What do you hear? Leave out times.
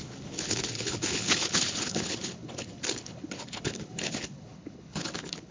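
Plastic bags and packaging rustling and crinkling as groceries are unpacked, with scattered light knocks and clicks of items being handled and set down.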